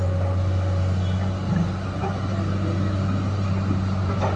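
JCB 210LC tracked excavator's diesel engine running steadily under load as the bucket digs in water and mud, with a couple of brief knocks, one at the start and one about four and a half seconds in.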